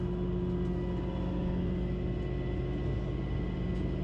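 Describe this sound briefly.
Rollback tow truck's engine and hydraulics running steadily while the bed and winch controls are worked, a constant hum with a thin high whine.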